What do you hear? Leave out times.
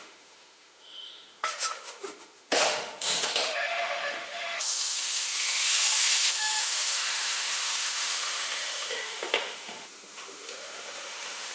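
Marinated chicken legs sizzling steadily in hot fat in a non-stick kadai.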